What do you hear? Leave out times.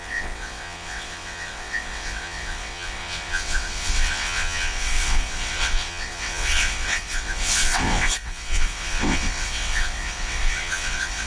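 A hunting dog's bell ringing steadily as the dog works through the brush. A few sharp cracks cut through it.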